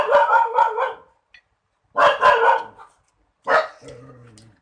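A dog barking loudly in three quick bouts of barks.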